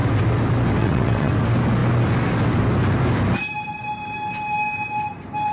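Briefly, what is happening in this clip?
Miniature park train running through a tunnel.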